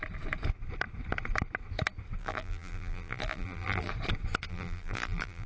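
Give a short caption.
Mountain bike ridden along a bumpy grass-and-dirt trail: a steady rumble of tyres and wind, with frequent sharp clicks and rattles as the bike jolts over the ground.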